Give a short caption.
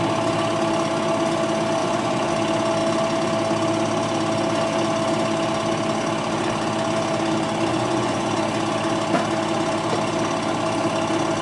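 Home-movie film projector running: a steady mechanical whirr and hum from its motor and film transport.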